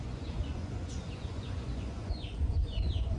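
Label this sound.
bird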